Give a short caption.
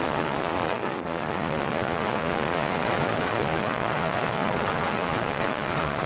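Tram passing close by on its tracks, running steadily.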